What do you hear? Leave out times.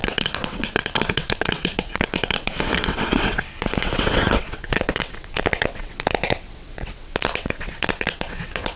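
Fingernails scratching and tapping rapidly right at a mini microphone: a dense run of close, crisp scrapes and clicks with a few brief pauses.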